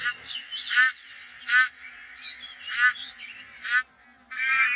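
A flock of bar-headed geese honking in flight: loud nasal calls about once a second, with fainter calls from other birds of the flock in between and several overlapping calls near the end.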